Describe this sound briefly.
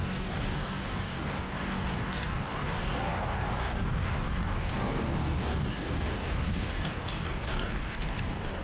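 Ocean surf washing on a beach, with wind buffeting the microphone: a steady rush of noise with a heavy low rumble.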